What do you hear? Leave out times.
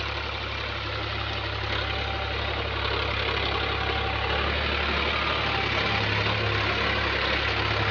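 Diesel tractor engine running steadily under load while pulling a tine cultivator through dry soil.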